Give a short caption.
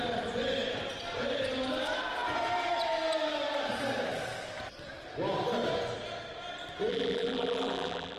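Live basketball game sound in a gym: a basketball dribbling and bouncing on the hardwood floor among indistinct shouts and chatter from players and the crowd, echoing in the hall.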